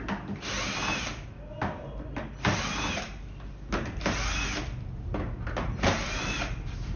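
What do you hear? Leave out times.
Cordless electric screwdriver backing out the screws of a flat-screen TV's back cover: about six short whirring bursts, each rising and falling in pitch, with a steadier low hum in the later part.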